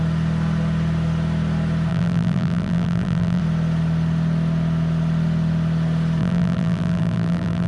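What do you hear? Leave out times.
Diesel truck engine running steadily under crane operation, powering the Terex Telelect C5050 crane's hydraulics, with faint steady whine tones above the engine drone.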